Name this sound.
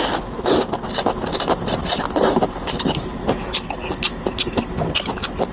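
slurping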